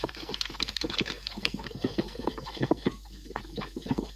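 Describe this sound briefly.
Metal spoon stirring a flour-and-water batter in a stainless steel bowl, clinking and scraping against the sides in quick, irregular strokes.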